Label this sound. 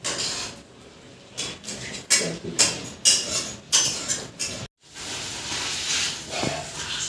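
dishes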